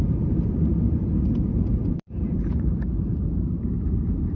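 Cabin noise of a jet airliner climbing just after takeoff: a loud, steady rumble of engines and rushing air. It cuts out for an instant about two seconds in, then carries on.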